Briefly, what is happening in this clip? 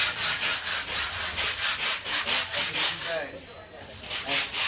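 Lumps of charcoal scraping and clattering against a steel bowl and each other as they are scooped from a sack and tipped into a metal brazier.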